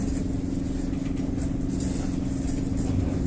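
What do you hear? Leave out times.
Interior ride noise of a Kyiv-12.03 articulated trolleybus under way: a steady electric hum over low road rumble, with light rattling from the body and windows.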